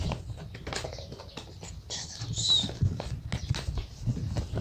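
Sheet of paper being folded and creased by hand: soft rustling with scattered small taps, a brief louder rustle about two and a half seconds in, and a few sharp clicks between three and four seconds in.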